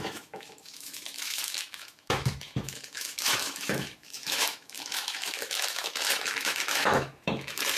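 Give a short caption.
Unboxing sounds.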